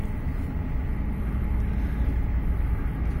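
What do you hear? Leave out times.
Intercity passenger train running at speed, heard from inside the carriage: a steady low rumble of wheels on track.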